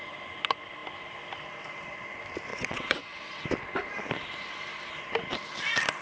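Aquarium equipment running with a steady hum and hiss, with bubbles gurgling and popping at the water's surface from about two and a half seconds in, loudest near the end.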